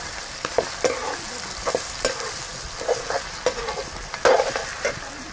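Pork pieces sizzling as they fry in their own rendered fat in a metal karahi, while a metal spatula stirs them, scraping and clacking against the pan every half second to second, loudest about four and a half seconds in.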